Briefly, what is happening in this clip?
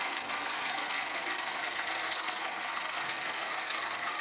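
Heavy machinery engine running steadily at a constant speed.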